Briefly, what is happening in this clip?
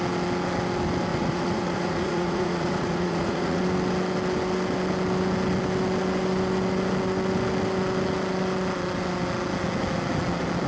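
Skip Barber 2.0-litre formula car's engine heard onboard from the open cockpit, running at steady high revs along the banking.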